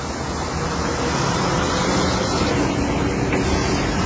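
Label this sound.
ambient noise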